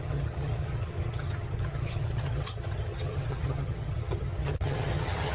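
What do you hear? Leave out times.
Steady low rumble of street traffic, with a few light clicks of metal fittings as a beer-server hose and gas regulator are handled.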